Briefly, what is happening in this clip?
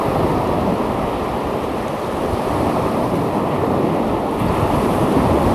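Steady, muffled rush of sea surf breaking on the beach, mixed with wind buffeting the microphone.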